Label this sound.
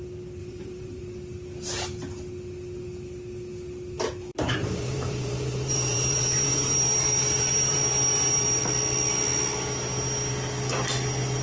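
table saw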